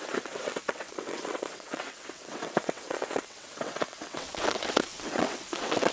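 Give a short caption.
Work boots treading and shuffling on a loose layer of white granules, crunching them down.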